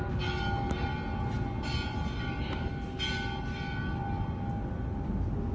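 A church bell ringing, three strokes about a second and a half apart, each leaving a hum that fades out over the next few seconds, over a low background rumble.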